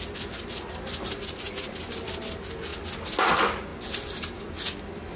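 Salt shaken from a shaker over a raw beef roast in a stainless steel sink: a quick, even run of gritty shakes, several a second, for about three seconds. A sharp knock comes about three seconds in, then a few more scattered shakes and a short dull thump near the end.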